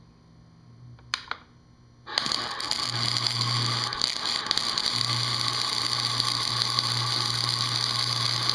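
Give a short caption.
MIG welder run at 65 amps off a modified sine wave inverter, welding a thin steel saw blade.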